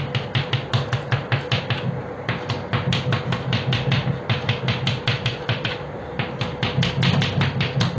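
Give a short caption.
Chalk tapping and scraping on a blackboard as rows of small crosses are drawn quickly.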